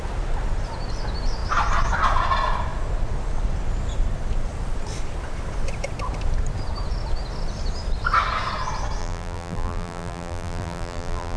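Wild turkey gobbler gobbling twice, about six seconds apart, over a steady low rumble of wind on the microphone.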